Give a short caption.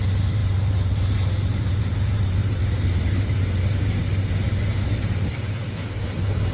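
A diesel freight locomotive and its train of bogie tank wagons passing close by. There is a heavy low rumble.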